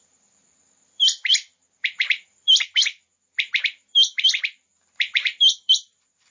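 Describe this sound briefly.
Caged quails calling: short, sharp notes in quick groups of two or three, several birds answering one another.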